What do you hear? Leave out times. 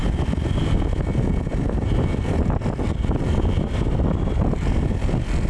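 Motorcycle being ridden in traffic: steady engine and road noise with wind on the microphone.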